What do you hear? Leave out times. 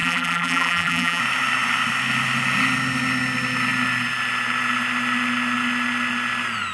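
Model airplane's nose motor and propeller running under power, a steady high whine over a rush of air noise.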